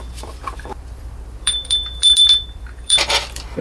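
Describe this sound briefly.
Ceramic wind-bell planter being handled, with light knocks and scraping.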